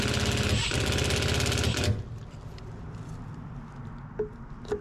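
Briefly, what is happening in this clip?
Cordless impact driver hammering screws into the unit's sheet-metal panel: a short burst.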